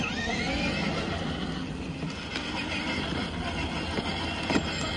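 Kids' electric ride-on motorcycle driving along a concrete sidewalk: its small electric motor running and its hard plastic wheels rolling over the rough concrete in a steady rumble.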